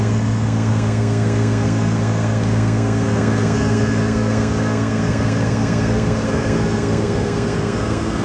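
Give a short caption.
Blaw-Knox PF-4410 crawler asphalt paver's diesel engine running steadily as the machine drives.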